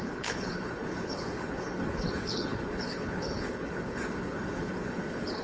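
Corded electric hair clippers buzzing steadily as they cut hair, with one sharp click about half a second in. Small birds chirp in short repeated bursts throughout.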